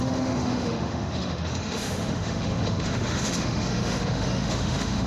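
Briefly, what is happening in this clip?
Truck engine running with road noise, heard from inside the cab, with a few short knocks and rattles.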